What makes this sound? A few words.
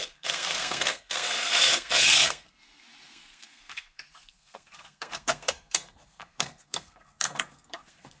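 drill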